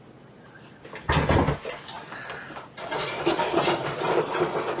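Plastic model-kit sprues and packaging being handled: a knock about one and a half seconds in, then a couple of seconds of rustling and clattering.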